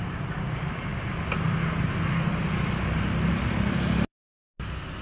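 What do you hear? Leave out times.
Motor scooter engine idling as a steady low rumble, with wind on the microphone.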